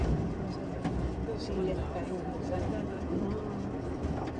Wieliczka, Poland - Salt Mine Lift
Gmina Wieliczka, Poland, 4 August 2012